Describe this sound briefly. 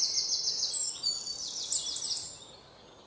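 Small birds chirping.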